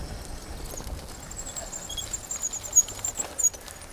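Road bike rolling along: a low rumble of tyres and wind on the microphone, heaviest in the first second or so, as the bike comes off pavement onto a dirt track. A faint, rapid, high-pitched chirping runs through the middle of it.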